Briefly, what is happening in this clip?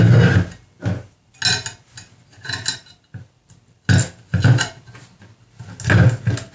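Irregular clatter, clicks and knocks of an aluminium 3D-printer carriage plate and its linear bearings being handled and shifted on a tabletop while zip ties are fastened and pulled tight with pliers. The knocks come in scattered clusters.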